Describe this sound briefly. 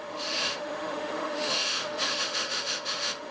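Wood lathe running with a steady hum, a turning tool scraping against the spinning wooden blank in several short passes.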